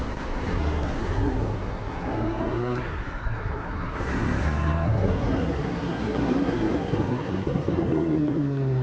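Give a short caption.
Volkswagen Golf 7 GTI and Golf R turbocharged four-cylinder engines accelerating hard, one car after another.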